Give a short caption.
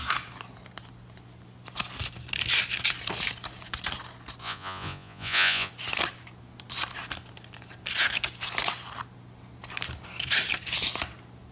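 Paper pages of a small booklet being turned and riffled by hand: irregular bursts of paper rustling and flicking, with short pauses between them.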